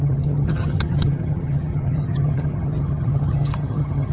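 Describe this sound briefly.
Stray cats meowing several times in short calls that fall in pitch.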